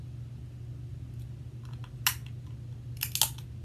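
Snow crab leg shell cracking as it is worked open: one sharp crack a little over two seconds in, then a quick cluster of cracks about a second later. A steady low hum runs underneath.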